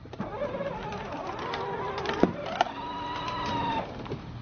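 Electric drive motor of a battery-powered ride-on toy tractor whining as it drives forward over grass. It stops about four seconds in, with a sharp click about halfway through.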